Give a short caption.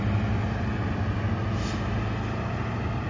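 GO Transit diesel locomotive working under a plume of exhaust, a steady low engine drone.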